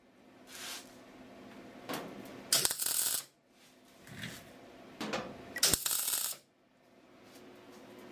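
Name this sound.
welder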